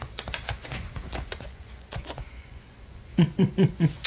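Quick lip-smacking kiss sounds, a run of separate sharp smacks. About a second from the end comes a faster rhythmic run of about six short, lower-pitched pulses.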